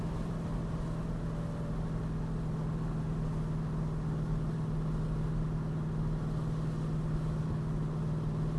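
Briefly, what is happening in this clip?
1969 Dodge Super Bee's V8 engine running while driving, heard from inside the cabin along with road noise.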